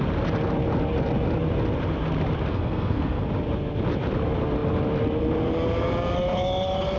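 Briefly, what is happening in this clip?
A motor vehicle travelling at highway speed, with steady wind and road noise.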